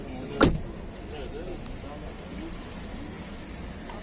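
A car door being shut: a single solid thud about half a second in, over a background of crowd chatter.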